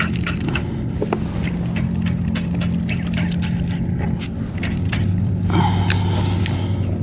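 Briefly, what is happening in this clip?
Handling noise from a Penn spinning reel and rod worked close to the mic while a snagged line is being worked free: scattered sharp clicks and scrapes over a steady low hum.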